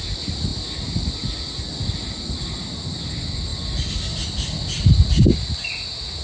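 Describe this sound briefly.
Evening chorus of crickets and other insects: a steady high-pitched trill.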